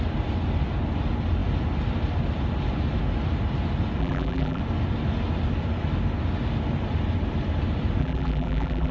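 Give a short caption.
Steady engine and tyre noise of a vehicle cruising at highway speed, heard from inside the cabin as an even low rumble.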